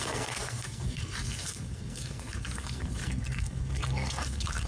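Wet mud squelching and crackling under a bare foot treading into a waterlogged muddy patch, with many small wet clicks and trickles.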